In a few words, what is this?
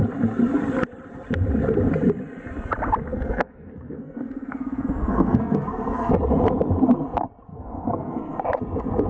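air bubbles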